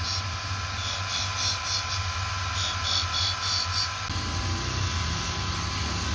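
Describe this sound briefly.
Belt-driven wood lathe running with a steady hum while a long hand-held chisel shaves the spinning wooden blank, giving a hissing scrape.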